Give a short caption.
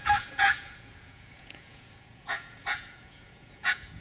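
Hand-held turkey call blown by a hunter.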